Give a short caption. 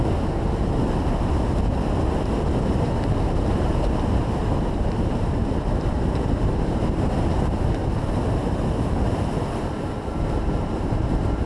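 Steady wind rushing over the microphone of a camera moving fast downhill, over a rolling rumble of wheels on asphalt.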